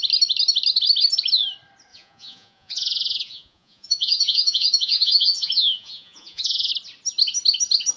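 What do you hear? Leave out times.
Male European goldfinch singing vigorously.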